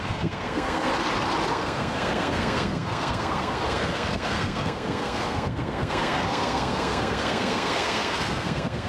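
Wind buffeting the microphone: a loud, steady rush that eases briefly a few times.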